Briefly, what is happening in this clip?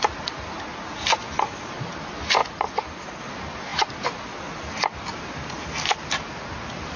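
Kitchen knife slicing a carrot lengthwise into strips on a round wooden chopping board.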